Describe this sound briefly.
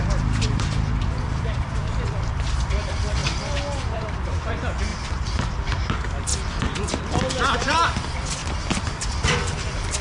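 Basketball bouncing on an outdoor hard court as a pickup game is played, scattered sharp thuds over a steady low rumble.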